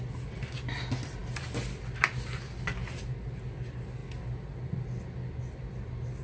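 Mechanical pencil strokes on paper and the sheet being slid and turned on the table: light rustles and clicks, with a sharp tap about two seconds in, over a steady low hum.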